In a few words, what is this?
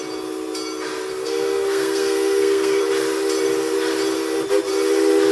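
steam whistle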